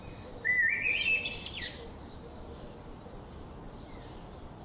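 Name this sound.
bird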